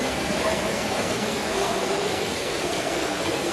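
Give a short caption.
Indoor swimming pool ambience: a steady rush of water with faint voices in the background.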